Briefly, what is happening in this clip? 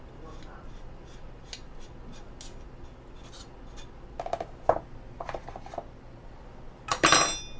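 Metal spoon tapping and scraping inside a small wire-mesh sieve as cocoa powder is sifted through it, a quick run of light ticks.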